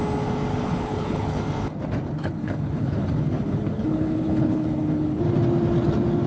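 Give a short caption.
Motor vehicle running on the road, heard from inside: a steady rumble of engine and road noise, with an engine note that slowly rises and falls in pitch as the speed changes.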